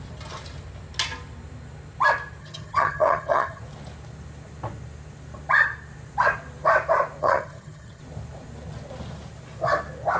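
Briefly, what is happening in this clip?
German shepherd barking in quick bursts of two to four barks, again and again, over a steady low hum.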